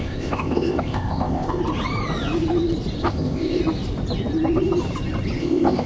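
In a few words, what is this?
pigeon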